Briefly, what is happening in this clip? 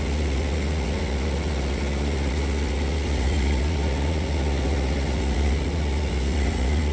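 Kubota L48 tractor-loader-backhoe's diesel engine running steadily and loud while the backhoe is worked, its level swelling slightly a few times.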